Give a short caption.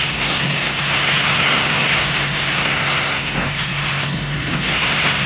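High-pressure washer jet hissing steadily as it blasts dirt off a truck tyre, wheel and wheel arch, with a steady low hum underneath.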